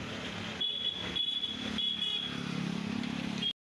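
Motor traffic along a town street, a vehicle engine running, with a short high-pitched tone about half a second in and again about one and a half seconds in. The sound cuts off suddenly just before the end.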